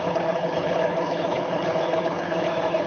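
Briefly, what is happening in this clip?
Motorised sugarcane crusher running steadily, its gear-driven rollers and flywheel giving a constant hum while cane stalks are fed through and crushed.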